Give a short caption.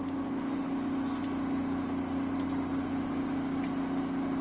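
CTrail Shore Line East EMD GP40-2H diesel locomotive idling, a steady low drone.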